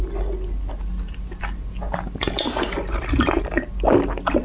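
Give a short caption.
A person eating and drinking: wet chewing, squishing and slurping, with many sharp mouth clicks.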